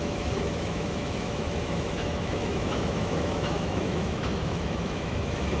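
ABA blown film extrusion line running: a loud, steady machinery noise with a faint steady tone and a few light ticks.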